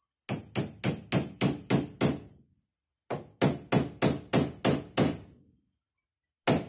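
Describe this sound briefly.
A 1 to 2 pound hammer driving small big-headed tacks.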